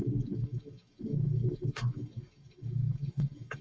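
A man's low, halting laughter coming in several bursts, with a few sharp clicks about two seconds in and again near three and a half seconds.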